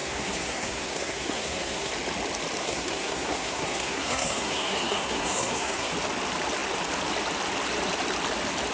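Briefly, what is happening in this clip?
Shallow woodland stream burbling steadily as it runs over a low rocky step. A few short, faint songbird chirps sound now and then.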